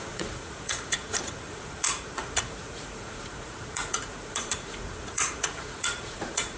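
Light, irregular clicks and clinks of small metal toy-car parts (a spring, washers and a nut on a threaded shaft) being handled and fitted together by hand.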